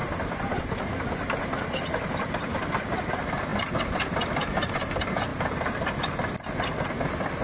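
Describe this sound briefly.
Komatsu PC490LC crawler excavator's diesel engine running steadily while the machine travels on its steel tracks, with a rapid run of clicks and clanks from the track links.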